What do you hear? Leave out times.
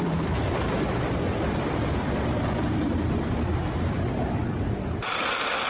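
Fighter jet passing low overhead: a loud jet roar.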